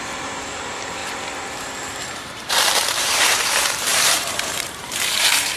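Rustling and crunching in three loud bursts, starting about two and a half seconds in, as a tray of dry cat food is handled among dry fallen leaves.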